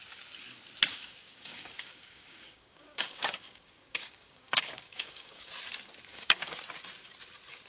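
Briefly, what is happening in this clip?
Dry sticks snapping and cracking sharply at irregular intervals, with rustling of dry brush and leaves, as firewood is gathered by hand.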